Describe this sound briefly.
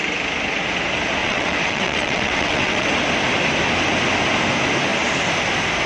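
An SUV's engine running as it drives slowly through floodwater, over a steady rush of flowing water.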